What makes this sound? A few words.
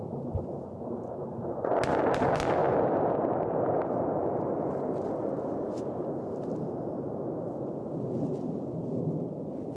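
explosion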